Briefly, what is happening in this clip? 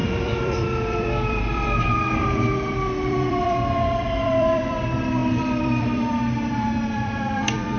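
Nankai 8300 series electric train's traction motors and inverter whining in several tones that fall slowly in pitch as the train slows, over a steady rumble of wheels on rails.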